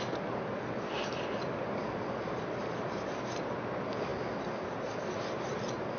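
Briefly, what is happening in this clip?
Kitchen knife blade scraping the hard scales off a skipjack tuna's skin near the head: a run of short, light scrapes over a steady background hiss.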